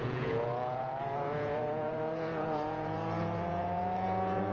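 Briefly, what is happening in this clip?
Sports cars driving on a race circuit one after another, engines revving up and falling away as they pass.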